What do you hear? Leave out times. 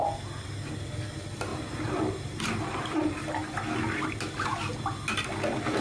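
Water poured into an aluminium pot of fried rice.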